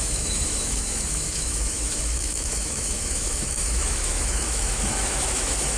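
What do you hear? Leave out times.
Steady road and wind noise of a moving car heard from inside the cabin, a loud low rumble under an even hiss.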